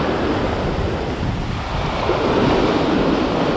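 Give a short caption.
Small ocean waves breaking and washing up a sandy shore.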